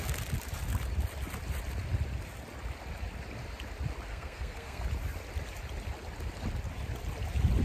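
Wind buffeting the microphone: an uneven, gusty low rumble over a steady outdoor hiss, growing stronger near the end.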